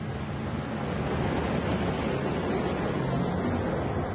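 NJ Transit bi-level commuter train passing close along the platform: a steady rush of wheels on rail and moving air with a low hum, at its loudest in the middle and easing off near the end as the last car clears.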